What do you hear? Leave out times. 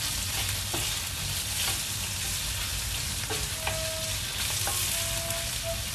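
Sliced meat and chopped garlic sizzling steadily in hot oil in a frying pan, stirred and turned with a wooden spatula that scrapes and taps against the pan again and again.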